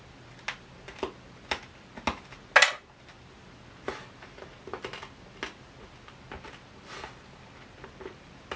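A person chewing a piece of 153-year-old Civil War hardtack: a run of irregular dry crunches and cracks, roughly two a second, the loudest about two and a half seconds in. The cracker is so hard it feels tooth-cracking.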